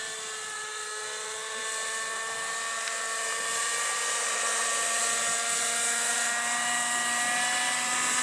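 JR Vibe 50 radio-controlled helicopter flying and coming down to hover low over the grass, a steady high-pitched engine and rotor whine that grows louder as it nears. Near the end the pitch drops sharply and then picks up again.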